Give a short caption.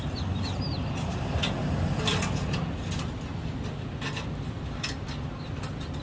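Light clicks and rustles of a mechanic's wire being worked through the pickup's bed rail and fender, over a steady low outdoor rumble, with a few short bird chirps early on.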